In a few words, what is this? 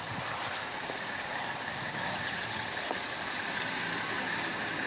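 vehicle engine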